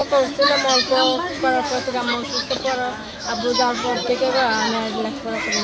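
Speech only: a young woman's voice talking steadily.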